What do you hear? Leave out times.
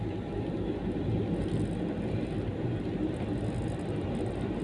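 Steady low rumble of a vehicle in motion, with three brief knocks.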